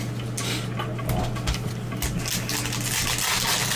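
Light ticks of trading cards being handled, then the crinkling and tearing of a foil card pack being opened, getting denser and louder from about two seconds in.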